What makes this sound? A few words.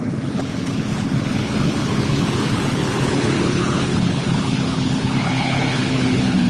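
vehicle engine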